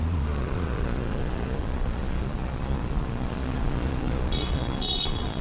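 Busy city street traffic: a steady, loud rumble of passing cars and buses, with a short high-pitched squeal twice near the end.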